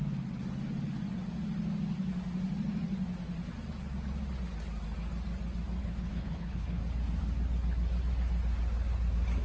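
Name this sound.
4x4 engine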